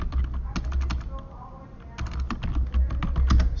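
Typing on a computer keyboard: two quick runs of keystrokes with a short pause between them, as a word is typed.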